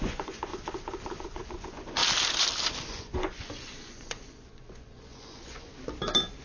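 Metal scoop and spoon scraping and clinking against a stainless steel mixing bowl while scooping out cookie dough. There is a scrape about two seconds in and scattered light clinks, with a brief metallic ring near the end.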